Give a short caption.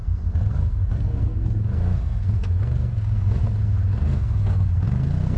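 Quad bike (ATV) engine revving up and down again and again as it climbs a rocky, wet creek bed.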